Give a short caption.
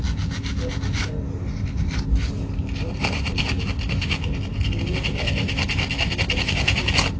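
Sandpaper rubbing quickly back and forth on tiny scale-model mirror parts as they are shaped by hand, in long runs of rapid strokes.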